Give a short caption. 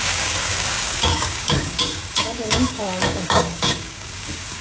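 Chopped shallots, chillies and garlic sizzling in hot oil in a wok.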